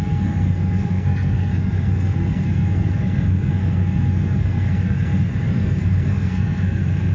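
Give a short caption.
Airliner cabin noise in flight above the clouds: a loud, even rumble of engines and rushing air, with a faint steady whine held throughout.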